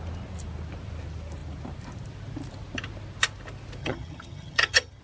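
Small metallic clicks and taps from a nut being threaded and snugged by hand onto the alternator's power-wire terminal stud, a few irregular clicks mostly in the second half, over a steady low hum.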